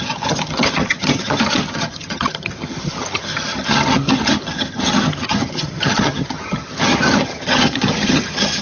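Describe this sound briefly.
Hands working a new pleated cabin air filter into its plastic housing: irregular rubbing, scraping and clicking of the filter frame against the housing.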